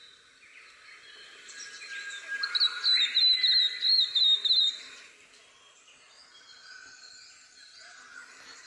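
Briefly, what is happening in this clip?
Flame robin singing.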